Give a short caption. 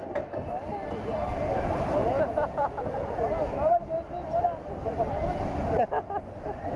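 Small family roller coaster cars rumbling and rattling along the track, with the riders shouting and laughing.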